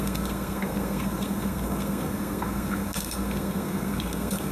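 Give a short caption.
Close-miked chewing and biting of soft oden pieces (fish cakes and tofu), with many short wet mouth clicks and squishes, over a steady low hum.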